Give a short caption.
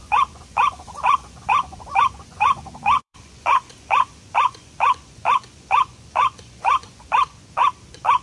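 White-breasted waterhen call.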